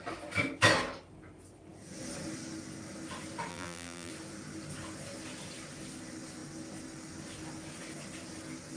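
A few knocks and clatters, the loudest about half a second in, then a kitchen tap running steadily.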